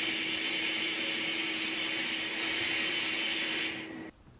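Abrasive blast cabinet nozzle blasting small steel screws and washers with compressed air and grit: a loud, steady hiss with a low hum under it, which stops about four seconds in.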